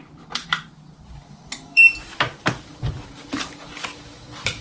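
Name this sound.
cooling fan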